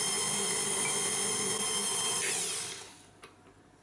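KitchenAid Artisan stand mixer running with its flat beater working cocoa shortcrust dough: a loud, steady motor whine. The motor is switched off about two seconds in and winds down, followed by a few light clicks.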